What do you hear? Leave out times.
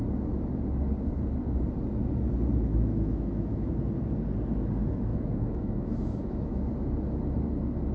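Car driving on an open road, heard from inside the cabin: a steady low rumble of engine and tyres.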